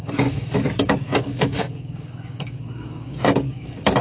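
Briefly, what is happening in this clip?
Hand tools clicking and clinking against metal in irregular clusters while a leaking clutch hydraulic line fitting is tightened, over a steady low hum.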